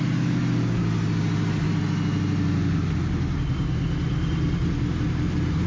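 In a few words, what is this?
car engine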